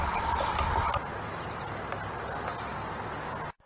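Outdoor ambience with insects chirring in a steady high-pitched drone, over a low rumble that fades about a second in, with a few faint clicks. The sound cuts off abruptly just before the end.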